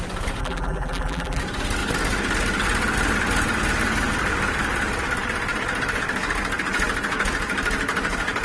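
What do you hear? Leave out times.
A motor running steadily, engine-like.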